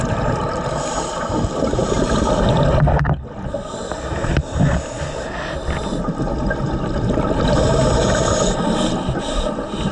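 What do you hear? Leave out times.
Scuba breathing heard underwater.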